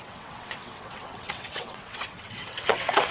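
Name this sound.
dog splashing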